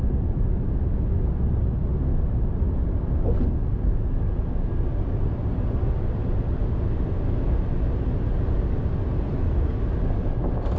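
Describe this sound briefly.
Steady low road and engine drone heard from inside a large vehicle's cab cruising at highway speed, with a few brief faint ticks.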